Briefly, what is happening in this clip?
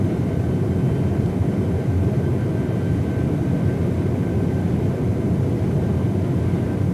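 Lockheed L-1011 TriStar jet airliner heard from the flight deck on the runway.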